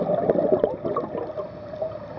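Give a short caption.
Underwater sound of a scuba diver breathing, heard through the camera housing.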